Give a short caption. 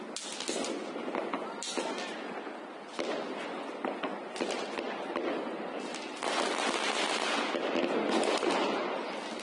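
Firecrackers and fireworks going off at ground level: a string of sharp, irregular bangs and cracks.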